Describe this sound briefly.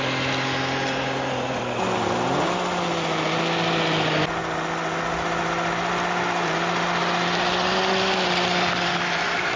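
Traxxas 21T brushed electric motor spinning the impeller of an RC truck's 3D-printed snowblower, a steady droning whine over a hiss of thrown snow. The pitch jumps to a new steady note several times.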